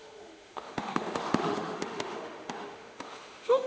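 Two people scuffling on foam floor mats in a grappling move: a quick run of sharp slaps and knocks with rustling of bodies and clothing, starting about half a second in and lasting a couple of seconds.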